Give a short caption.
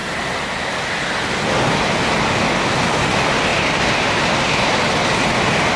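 Shinkansen bullet train passing at speed.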